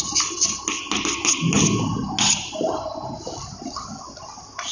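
Chalk tapping and scratching on a blackboard as a line of writing goes up, a quick run of short ticks at first, then softer strokes and a brief louder scrape near the end.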